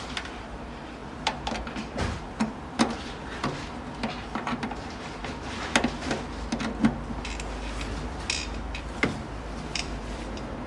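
Scattered small plastic clicks and taps as a USB cable plug is fumbled against and into the front USB port of a desktop PC case.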